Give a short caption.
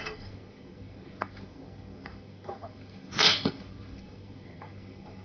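Irregular sharp clicks and taps of watchmaker's tools and small metal watch parts handled on the bench, a handful of them loud with many lighter clicks between.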